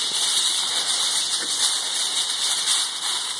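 A sheet of aluminium foil crinkling and rustling as it is held and handled, over a steady hiss.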